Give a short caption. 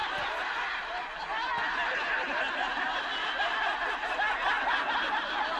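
A group of men laughing loudly and at length.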